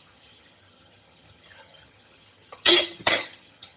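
Two sharp clanks of stainless steel about three seconds in, with a lighter clink just after, as the steel oil container and its lid are handled and set down. Before that, only a faint quiet stretch while the oil is poured.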